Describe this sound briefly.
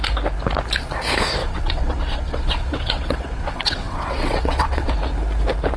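Close-miked eating sounds of a person chewing mouthfuls of rice and pork belly, with many short wet clicks and smacks throughout over a steady low hum.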